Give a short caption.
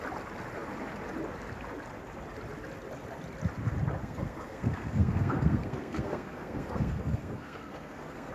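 Wind buffeting the microphone in gusts over a steady seaside hiss.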